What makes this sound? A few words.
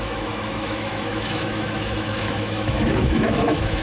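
pen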